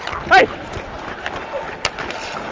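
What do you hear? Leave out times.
Ice hockey play heard through a player's body mic: skate blades scraping the ice over a steady arena din.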